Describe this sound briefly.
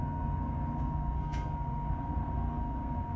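Steady low engine drone with a constant high-pitched hum over it, as heard on board a boat under way, with a few faint clicks.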